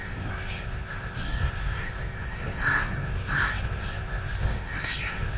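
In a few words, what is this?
bird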